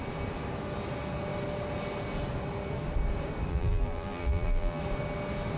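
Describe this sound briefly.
Boeing 747's four jet engines droning steadily with a few steady whining tones as it climbs out at takeoff power.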